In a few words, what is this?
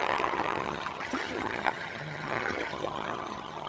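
water splashing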